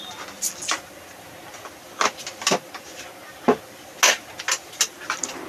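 Scattered clicks and knocks of things being handled on a workbench, the loudest about four seconds in, with a short high beep near the start.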